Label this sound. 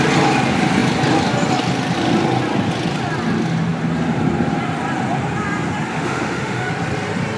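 go-kart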